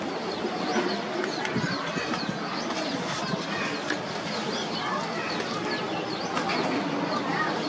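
Small birds chirping over a low background hiss, many short quick chirps. A single sharp tap comes about halfway through.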